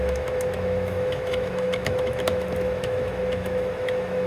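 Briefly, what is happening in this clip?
Typing on a computer keyboard: sparse, irregular keystroke clicks over a steady electrical hum with a low pulsing drone beneath it.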